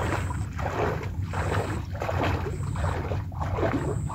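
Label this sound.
wading water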